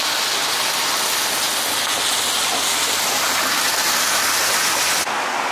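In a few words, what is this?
road traffic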